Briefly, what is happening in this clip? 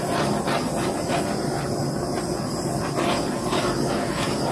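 Handheld butane torch flame hissing steadily.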